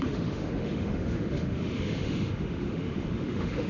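A hooked catfish splashes at the water's surface as it is drawn in by hand, with a sharp splash just after the start and a short hiss about two seconds in. Under it, wind rumbles steadily on the microphone.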